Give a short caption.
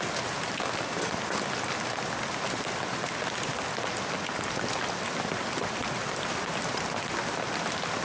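Steady rain falling on the tent overhead, heard from inside: a continuous hiss dotted with many small, sharp drop ticks.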